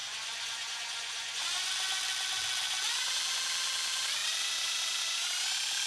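Chicago Electric 12-volt 1/4-inch hex impact driver running with no load. Its motor whine steps up in pitch about four times as the variable-speed trigger is squeezed through its speed settings.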